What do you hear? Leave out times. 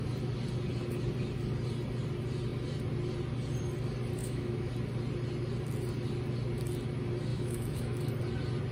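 Steady low mechanical hum with an even, unchanging pitch, and faint scattered ticks over it.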